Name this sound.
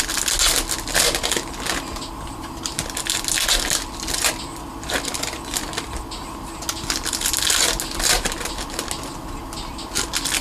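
card pack wrapper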